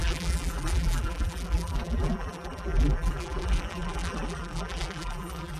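Wind buffeting the microphone over a moving boat's engine rumble and water rushing past the hull. It eases a little after about two seconds.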